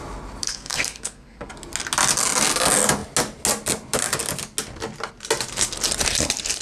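Packing tape being peeled off a plastic air cooler's housing: a crackling rip with irregular sharp clicks, loudest about one and a half to two and a half seconds in and again near the end.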